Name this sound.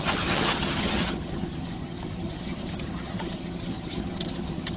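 plastic bag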